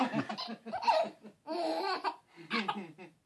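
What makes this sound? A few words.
baby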